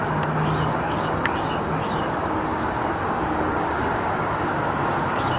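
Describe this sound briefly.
Distant CSX freight train approaching, led by an ES44AH and an SD40-2 diesel locomotive: a steady rumble of engines and rolling train. Short bird chirps come over it in several clusters.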